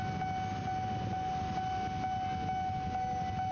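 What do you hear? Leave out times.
Level-crossing warning alarm sounding one steady, unbroken high tone, over the low rumble of idling cars and motorbikes waiting at the closed crossing.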